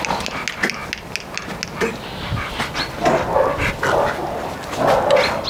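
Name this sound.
dog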